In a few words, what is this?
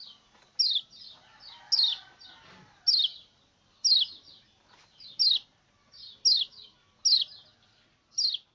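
white-eye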